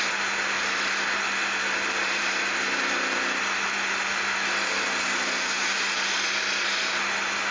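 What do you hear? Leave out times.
Wood lathe running with a steady hum while a spindle gouge cuts the spinning green magnolia blank.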